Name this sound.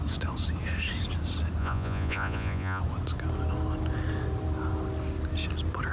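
whisper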